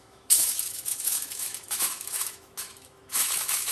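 Aluminium foil crinkling and rustling as a sheet is picked up and handled, in a few bursts with a short lull about three seconds in.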